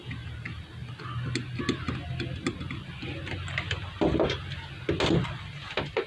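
Light clicks and taps of small tools and a circuit board being handled on a repair bench, over a low steady hum, with a few louder knocks about halfway through.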